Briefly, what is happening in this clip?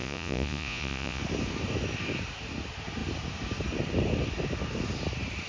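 Distant Portuguese Air Force airplane's engines running as it flies low on approach to land: a steady high whine over an uneven low rumble.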